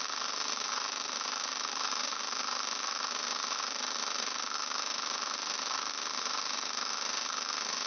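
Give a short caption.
Film projector running with a steady mechanical clatter that never changes. It is the only sound: the old film itself is silent.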